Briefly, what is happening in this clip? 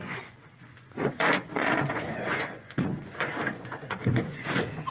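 Irregular knocks and clatter of tools being handled, including a corded power drill being picked up and moved about, with no drill motor running.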